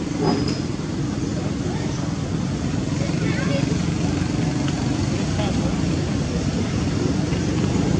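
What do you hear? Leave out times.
Outdoor background of distant voices and passing road traffic, a steady low rumble with a few faint clicks.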